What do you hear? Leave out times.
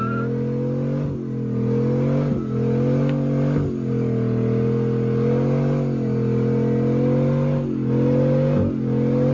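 Chevrolet Silverado pickup doing a burnout: the engine is held at high revs that waver up and down.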